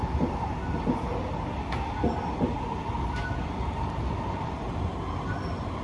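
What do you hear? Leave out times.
Interior noise of a Kawasaki C151B MRT train in motion: a steady rumble from the wheels and running gear, a high whine, and scattered light clicks.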